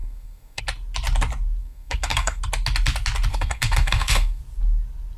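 Typing on a computer keyboard: a run of quick keystrokes over about four seconds, entering a short two-word name, then a single click near the end.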